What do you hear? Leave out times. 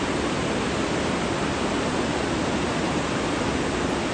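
Whitewater mountain creek rushing over rocks and a small cascade: a loud, steady rush of water.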